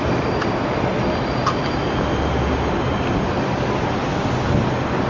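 Steady noise of New York City subway trains, with one sharp click about one and a half seconds in.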